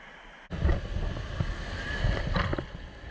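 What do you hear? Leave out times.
Surf washing in the shallows.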